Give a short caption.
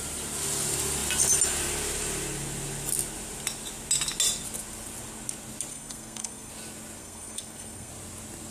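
Scattered metal-on-metal clinks and knocks from the gear housing and spindle of an angle grinder's gear head being handled and set on a steel pipe.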